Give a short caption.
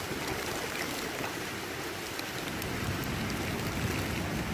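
Typhoon wind and heavy rain.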